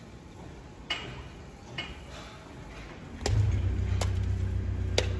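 A few sharp clicks and knocks, then a low, steady machine hum that starts suddenly just past halfway and keeps running.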